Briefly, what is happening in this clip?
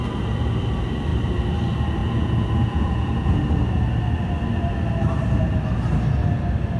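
JR West 227 series electric train running along the platform and slowing down. Its motor whine falls steadily in pitch over a low rumble of wheels on rail.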